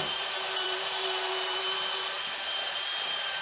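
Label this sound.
power drill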